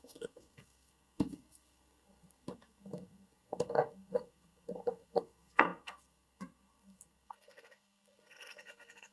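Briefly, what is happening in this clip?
Hard crust being picked, scraped and knocked off a corroded metal pepper grinder with a pointed pick and a small hammer: irregular scratching and crunching, with a few sharper knocks standing out.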